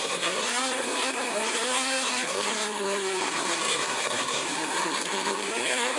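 Demolition-derby minivan and SUV engines revving hard and easing off again and again, the pitch rising and falling in several swells, as the locked-together cars push against each other.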